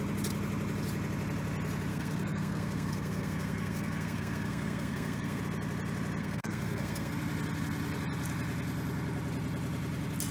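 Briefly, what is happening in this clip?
Boom truck engine running steadily at idle.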